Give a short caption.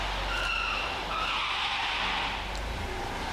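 Workshop noise.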